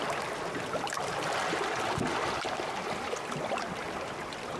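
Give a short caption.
Small waves lapping and trickling among rocks and pebbles at the water's edge.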